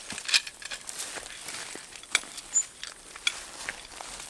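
Irregular metallic clinks and rattles from a hand wire-tensioning tool working on taut barbed fence wire.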